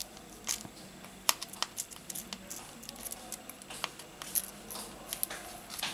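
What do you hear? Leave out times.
Scattered small clicks and scrapes of a metal pry tool worked under the edge of a Samsung Galaxy A70's battery to lift it off its adhesive tape.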